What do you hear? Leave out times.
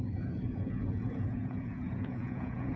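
Steady low rumble of a moving car's engine and tyres on the road, heard from inside the cabin, with a faint steady hum under it.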